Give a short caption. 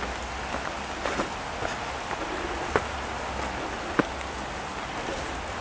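Steady patter of rain falling through forest leaves, with scattered sharper taps.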